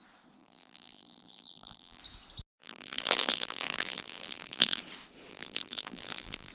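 Plastic bacon packet crinkling and crackling as it is peeled open and handled, starting about two and a half seconds in with many sharp crackles.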